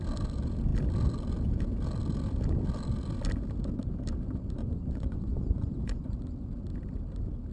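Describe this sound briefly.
Bicycle tyres rolling over a wooden plank boardwalk, under a loud low rumble of wind on the microphone.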